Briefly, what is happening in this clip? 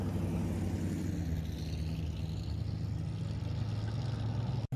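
Classic cars' engines running as the cars drive slowly past one after another, a steady low engine hum.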